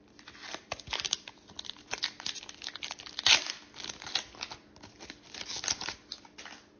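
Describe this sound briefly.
Foil wrapper of an Upper Deck hockey card pack being torn open and crinkled by hand.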